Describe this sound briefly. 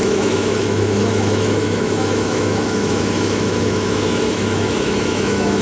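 Electric potter's wheel running with a steady motor hum while wet stoneware clay is trimmed and rubbed away from the base of a spinning pot.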